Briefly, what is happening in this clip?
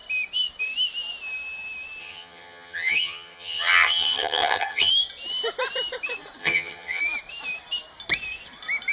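High whistling from the performers: a string of short whistle notes, some held and some swooping sharply up or down.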